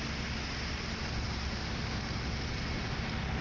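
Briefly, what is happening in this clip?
A car ferry's engines running steadily under a loud, even rush of water and broken ice churning along the hull.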